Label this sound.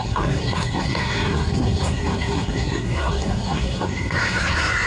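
chicken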